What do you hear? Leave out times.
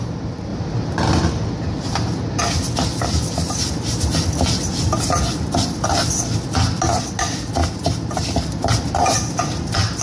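Metal spoon stirring dry orzo in a non-stick pot: irregular scrapes and clinks of the spoon against the pot.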